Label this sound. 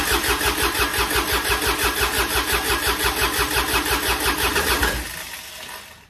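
diesel engine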